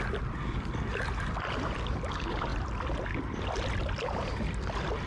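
Spinning reel being worked while a hooked catfish is played, with scattered light clicks and rustles over a steady low rumble of wind on the microphone.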